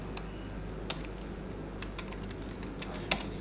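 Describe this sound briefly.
Computer keyboard being typed on, a run of irregular key clicks as a short command is entered, over a steady low hum.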